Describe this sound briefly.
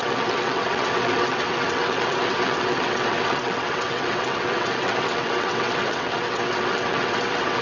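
Hamilton metal lathe running under power, its gear drive giving a steady whine and clatter, while a small drill bit in the tailstock chuck bores through the spinning steel hex stock.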